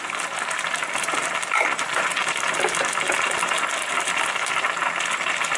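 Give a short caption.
Soup simmering in an open clay pot, a steady crackling bubble that swells and eases.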